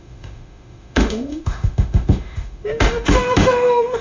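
A run of about ten quick taps and knocks on a plastic rinse-water container, from a paintbrush rapped against it, starting about a second in, the loudest three near the end. A held hum of voice sounds under the last second.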